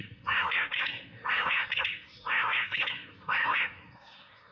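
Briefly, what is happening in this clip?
Common quail calling: short sharp calls repeated in groups with brief pauses.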